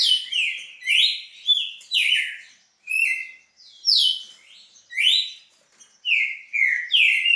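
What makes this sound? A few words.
songbird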